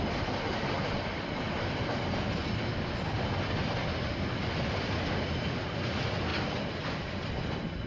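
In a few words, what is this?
freight train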